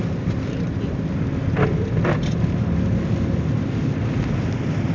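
Steady low rumble of a four-wheel-drive vehicle's engine and tyres on a snow-covered road, heard from inside the cabin.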